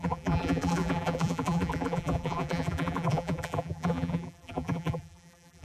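Typing on a computer keyboard: a fast run of key strokes, a short pause near the end, then a few more keys.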